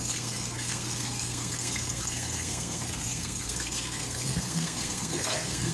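Aquarium filter running, with a steady trickle and splash of water falling back into the tank and a low steady hum underneath.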